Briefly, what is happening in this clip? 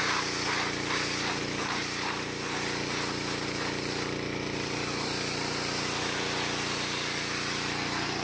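Gas pressure washer's small engine running steadily, with the hiss of the high-pressure water jet hitting the car and the wet concrete.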